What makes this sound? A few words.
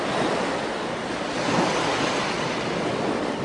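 ocean waves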